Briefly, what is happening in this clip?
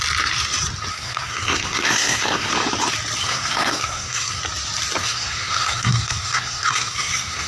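Rustling of dry corn stalks and leaves and a woven plastic feed sack as a person moves through a corn field.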